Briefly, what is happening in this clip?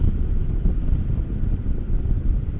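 Wind from the glider's airspeed rushing over the camera microphone in flight, a steady low rumble.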